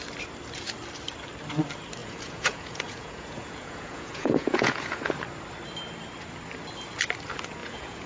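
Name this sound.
insect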